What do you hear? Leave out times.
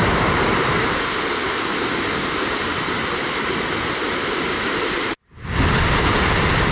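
Ocean surf breaking and washing in: a steady rushing noise.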